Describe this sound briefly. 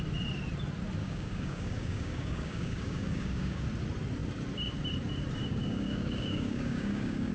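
Street traffic.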